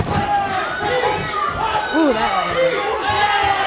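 Shouting voices in an arena hall, from cageside and the crowd, during an MMA exchange, with a dull thud of a punch landing about half a second in.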